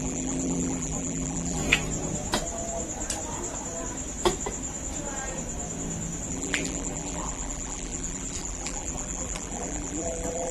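Crickets chirring steadily in the background, with a few sharp clicks, the loudest about two seconds in and again near the middle.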